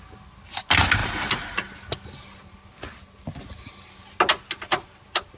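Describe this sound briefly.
Cordless power drill-driver backing screws out of truck dash trim.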